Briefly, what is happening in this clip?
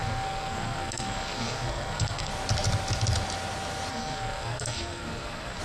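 A few computer keyboard keystrokes typing a short word and scattered mouse clicks, sparse and sharp, over a steady faint hum and hiss.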